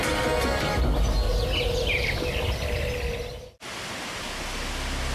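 Outdoor ambience with a few bird chirps, fading down and cutting off suddenly about three and a half seconds in. A low steady hum then rises slowly.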